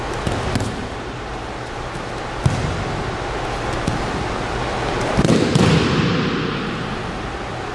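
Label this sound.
body falls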